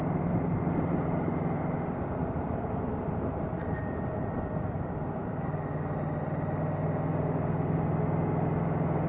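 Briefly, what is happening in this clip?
Yamaha Venture touring motorcycle's V4 engine running steadily at road speed through its stock mufflers, with road and wind noise.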